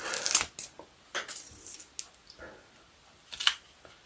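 Paper release liner being peeled off the adhesive border of an ostomy wafer, heard as light crinkling with a scatter of small clicks.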